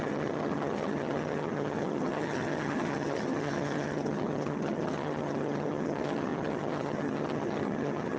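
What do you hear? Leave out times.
Tram running along its track: a steady, loud rumble and rattle of wheels on rails.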